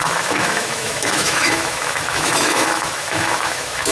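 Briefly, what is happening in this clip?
Henna leaves sizzling in hot coconut oil in an iron kadai, frying down until they darken and crisp.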